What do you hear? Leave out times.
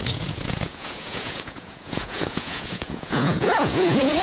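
Rustling and zipper-like scraping with a few clicks.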